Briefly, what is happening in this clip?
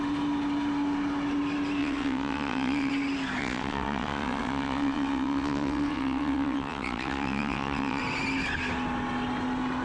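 Electric go-kart heard from on board during a hot lap: a steady motor whine that dips in pitch several times as the kart slows for corners and climbs again on the straights, over constant tyre and track noise.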